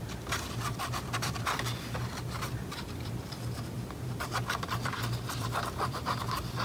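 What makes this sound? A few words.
glue bottle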